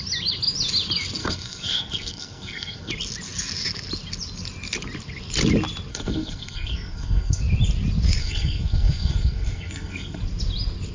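Small birds chirping and calling throughout, over low handling noise. There is a sharp click about a second in and a thump about five seconds in.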